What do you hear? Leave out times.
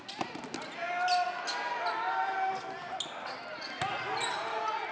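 Basketball dribbled and bouncing on a hardwood gym floor during play, with players and spectators shouting and calling out.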